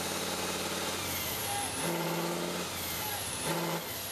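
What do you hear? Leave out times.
Tatra 6x6 trial truck's diesel engine working hard under load up a steep slope.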